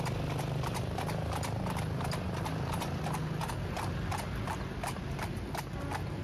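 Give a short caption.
Clip-clop of a pair of carriage horses' hooves on the asphalt as they pull a horse-drawn calèche, a steady run of sharp hoof strikes, with a low traffic rumble beneath.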